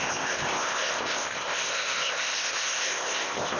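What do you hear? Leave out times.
Ice hockey play on an outdoor rink: skate blades scraping and hissing on the ice in a steady wash, with a few dull knocks.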